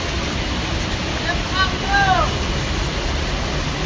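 Steady rain noise with a low rumble from a heavy truck's engine, and a few short, rising-and-falling shouted calls about two seconds in.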